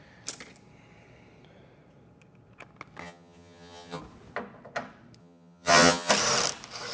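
Handheld cordless power tool backing out a bolt from the front-end core support: a few scattered clicks of handling, then the tool runs loud for about a second and goes on more quietly for about another second.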